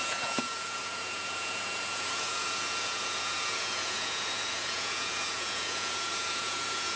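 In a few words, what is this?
background hiss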